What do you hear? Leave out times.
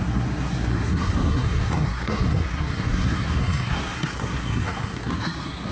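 A few sharp thuds of a soccer ball being kicked.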